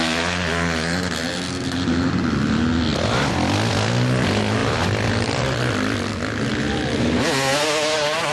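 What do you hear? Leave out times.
Motocross bikes racing on a dirt track, their engines revving up and down as the riders open and close the throttle.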